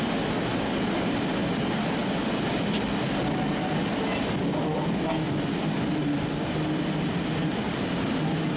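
A CAF Urbos 3 streetcar running on its rails, heard from inside at the cab end. Wheels and motors make a steady rumble, and a low, steady hum joins it about halfway through.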